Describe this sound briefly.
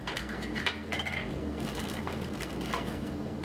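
Light clinks of kitchenware: hard dried pennoni tubes set down one by one on a ceramic plate, and a wooden spoon stirring in a sauté pan, over a steady low background hum. The clinks come a few times, with a short ring.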